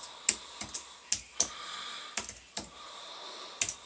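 Typing on a slim, low-profile computer keyboard: irregular keystroke clicks, some in quick runs of two or three, with short pauses between.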